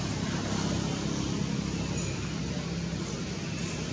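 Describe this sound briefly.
Steady low rumble of road traffic, with no sudden sounds.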